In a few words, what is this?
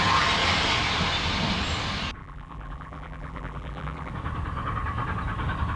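train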